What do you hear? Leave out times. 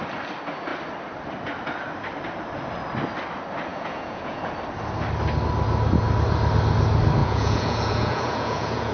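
Irish Rail 071 Class diesel locomotive, an EMD two-stroke V12, approaching and passing close by with a low engine throb that grows louder.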